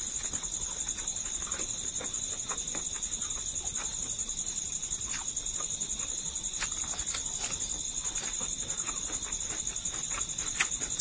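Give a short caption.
Steady high-pitched insect chirring throughout, with scattered small clicks and smacks from eating by hand: fingers working rice and chewing fried silkworms.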